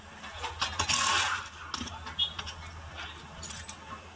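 Car engine idling steadily, with scattered short clicks and knocks.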